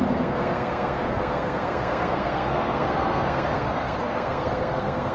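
Steady background noise with a faint steady hum, like distant road traffic or a camera's own noise.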